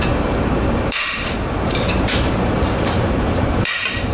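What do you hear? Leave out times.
Several sharp metallic clanks and cracks as a ratchet extended with a long steel cheater pipe is heaved around to break loose a tight cylinder head bolt.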